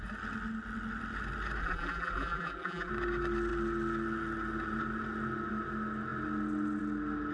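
Helicopter running on the ground with its rotor turning: a steady engine drone with a whine that drops slightly in pitch about six seconds in.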